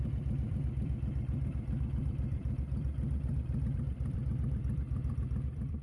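Honda Fury's 1312 cc V-twin idling through an aftermarket Cobra exhaust, a steady pulsing beat. The sound fades out near the end.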